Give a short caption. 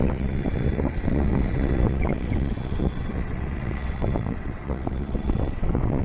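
Loud, gusty low rumble of wind buffeting the microphone in dusty, windy weather.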